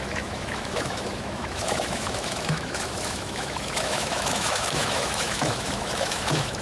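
Moving river water rushing and lapping, with sharp splashes from about one and a half seconds in as a hooked fish thrashes at the surface and is led into a landing net.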